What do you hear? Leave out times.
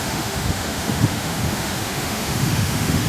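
Steady rush of water pouring through a dam's gates, with wind gusting on the microphone in irregular low rumbles.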